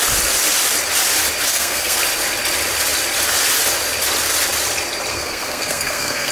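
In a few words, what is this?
water tap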